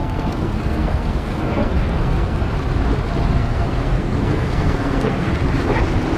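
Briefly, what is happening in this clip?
Powerboats running past at speed: a low engine drone mixed with the rush of hull and spray, with wind buffeting the microphone.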